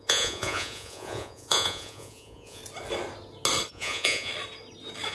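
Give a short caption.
Metal spoon stirring and scraping mashed potatoes in a white ceramic bowl, clinking sharply against the bowl several times.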